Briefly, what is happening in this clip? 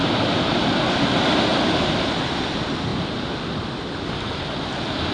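Small, knee-high ocean waves breaking gently at the shoreline and washing up the sand. The surf swells and eases slowly, with some wind on the microphone.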